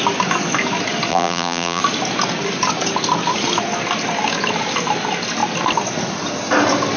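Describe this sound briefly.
Water steadily trickling and splashing from the spout of a small terracotta jug fountain into its clay basin.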